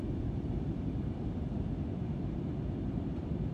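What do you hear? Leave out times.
Steady, loud cabin drone of an Airbus A321neo in flight: the hum of its Pratt & Whitney PW1100G geared turbofans and the rush of air over the fuselage, heard from a window seat.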